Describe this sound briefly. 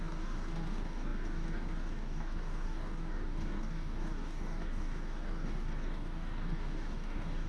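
Scania CN94UB OmniCity city bus engine idling steadily.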